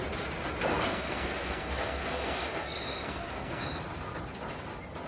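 Freight train boxcars rolling slowly past: a steady rumble and rattle of wheels on the rails, swelling louder about half a second in and easing off slightly toward the end.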